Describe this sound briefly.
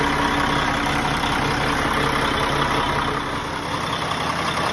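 Paccar MX-13 inline-six diesel engine in a semi-truck, idling steadily.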